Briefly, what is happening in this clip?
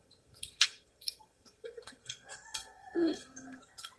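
Close-up mouth sounds of eating fried tilapia in sweet-and-sour sauce with rice by hand: irregular wet chewing clicks and lip smacks. A couple of brief murmured vocal sounds.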